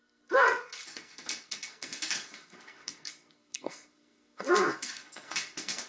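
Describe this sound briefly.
Doberman barking excitedly, three loud barks (two close together.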